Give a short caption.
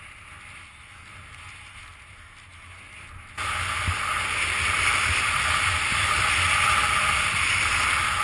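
Skis hissing and scraping over packed snow, with wind on the microphone.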